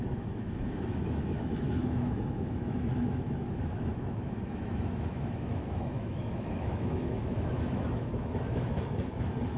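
Coaches of the Tamil Nadu Express rushing past close alongside on the next track: a loud, steady rumble of wheels on rail with a rapid clatter. It breaks off abruptly near the end.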